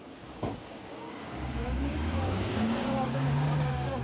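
A van's engine revving up as it pulls away, a low running sound that builds from about one and a half seconds in and climbs gently in pitch. A single sharp knock comes about half a second in.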